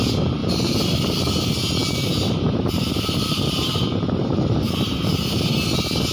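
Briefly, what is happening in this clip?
Steady, loud rushing noise with no clear rhythm, like a running blower or machinery.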